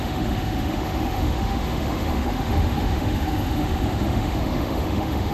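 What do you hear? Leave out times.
Midea inverter air conditioner's outdoor condensing unit running, its AC condenser fan motor spinning the fan with a steady hum and rush of air. The fan is running again on a replaced fan capacitor, the faulty one having left it stalling and unable to restart.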